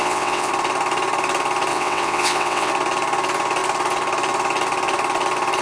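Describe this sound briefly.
Home-movie film projector running steadily.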